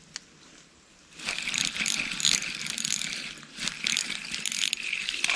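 Spinning reel being cranked, its gears whirring and rattling steadily as line is wound in. It starts about one and a half seconds in.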